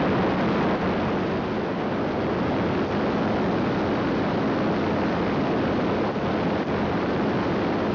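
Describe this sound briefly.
Rotax 582 two-stroke engine of an ultralight trike running steadily in flight, heard through the trike-mounted camcorder under heavy wind rush on the microphone.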